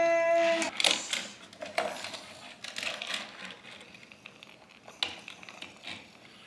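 Small scattered clicks and rattles of die-cast toy cars being pushed along and set down on a painted plywood play board. For about the first second a child's voice holds one steady note.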